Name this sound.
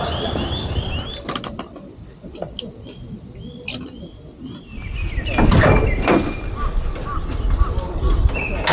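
bird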